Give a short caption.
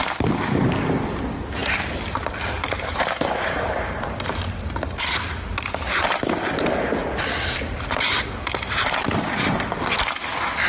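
Ice hockey shooting drill: a hockey stick repeatedly slapping and snapping pucks off the ice at irregular intervals, with skate blades and the stick blade scraping the ice between shots.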